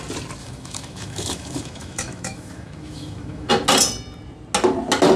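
Boiled soya chunks and water poured from a metal pan into a perforated steel colander, followed by loud metal-on-metal clanks of the pan and colander knocking together, one ringing briefly about three and a half seconds in and another cluster near the end.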